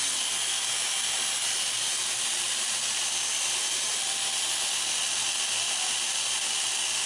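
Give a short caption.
Corded electric hair clippers running steadily while cutting short hair over a comb.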